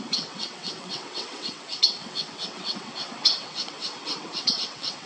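A faint, even series of short high chirps, about four a second, with a few louder ones, over a faint low rumble: the steady call of a small unseen animal rather than the parakeet.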